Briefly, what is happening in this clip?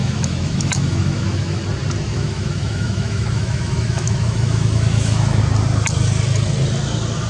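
Steady low rumble of a running motor, with a few faint sharp clicks.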